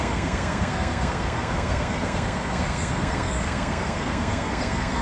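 Steady city street noise: a continuous low rumble of traffic with an even hiss over it.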